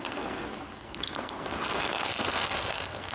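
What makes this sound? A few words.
pastry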